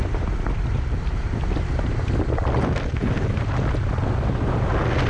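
Wind buffeting the microphone of a camera moving along with the riders: a loud, steady low rumble with a hiss over it.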